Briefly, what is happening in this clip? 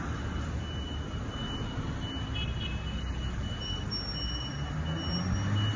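Road traffic rumble.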